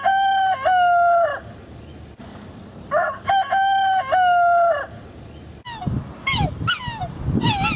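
A rooster crows twice, each crow about two seconds long. Then, about six seconds in, black swans give several short, falling honking calls.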